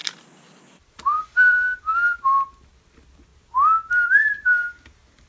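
A person whistling a short tune in two phrases of a few notes each, some notes sliding up, with a few faint clicks of small parts being handled.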